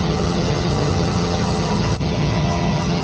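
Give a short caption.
John Deere combine harvester running steadily while it unloads soybeans through its auger into a grain truck.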